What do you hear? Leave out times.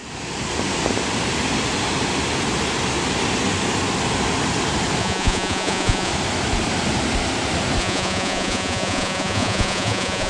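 Ramboda Falls, a tall waterfall in heavy flow, rushing steadily.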